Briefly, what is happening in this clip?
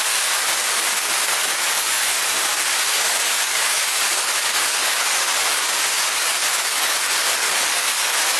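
Waterfall pouring into a rock pool: a steady, even rushing hiss, strong in the highs with little low rumble.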